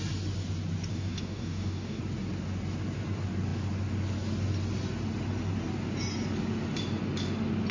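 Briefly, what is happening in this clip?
A steady low mechanical rumble runs throughout.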